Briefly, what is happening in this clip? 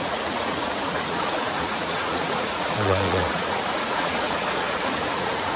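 Steady rushing of a small stream running over rock into a pool.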